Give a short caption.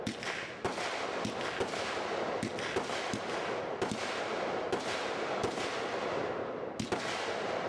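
Aerial consumer fireworks firing in quick succession.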